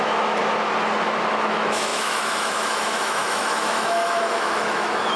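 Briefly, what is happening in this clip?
R42 subway cars hauling refuse cars, pulling out of the station and picking up speed: a steady running noise over a low hum.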